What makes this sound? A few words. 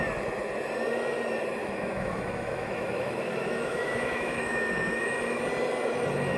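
hand mixer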